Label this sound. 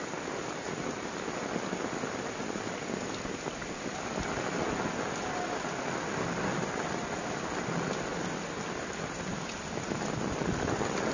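rain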